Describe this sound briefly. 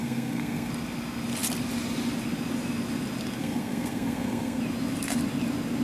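Steady low mechanical hum with a few short, faint clicks scattered through it.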